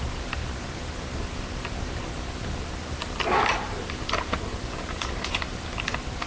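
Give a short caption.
A sheet of paper handled and folded by hand: scattered small crinkles and taps.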